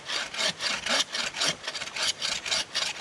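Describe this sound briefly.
Homemade wooden bow saw with a steel blade cutting through a log in rapid, even back-and-forth strokes.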